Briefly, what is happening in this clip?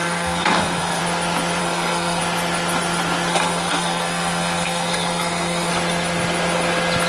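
A steady electrical-sounding hum.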